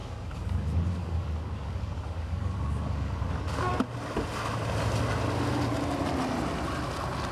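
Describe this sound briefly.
Jeep Grand Cherokee WJ's 4.0-litre straight-six engine pulling through muddy off-road ruts.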